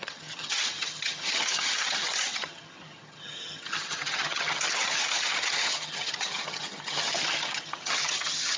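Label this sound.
butcher paper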